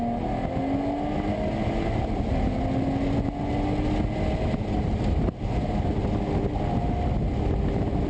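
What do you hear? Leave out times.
Lotus Exige S V6's supercharged 3.5-litre V6, heard from inside the cabin while driven hard. The engine note climbs and drops repeatedly as it revs through the gears.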